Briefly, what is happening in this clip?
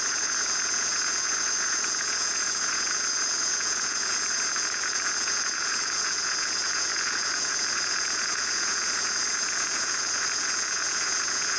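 Steady cruise noise heard inside the cabin of a Van's RV-9A single-engine light aircraft: engine and propeller running at constant power with airflow hiss over the canopy, and a steady high-pitched whine on top.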